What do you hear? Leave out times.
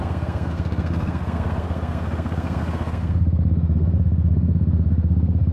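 Off-road engine running under way on a dirt trail, first from the Yamaha Raptor 700R quad's single-cylinder engine.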